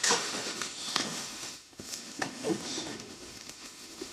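Bubble wrap and a cardboard box being handled by hand: crinkling, rustling plastic and cardboard with a few sharp crackles.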